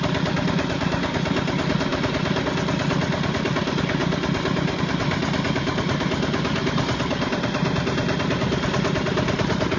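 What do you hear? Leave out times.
Kubota two-wheel walking tractor's single-cylinder diesel engine running steadily under load as it pulls through deep mud, its exhaust a fast, even knocking beat.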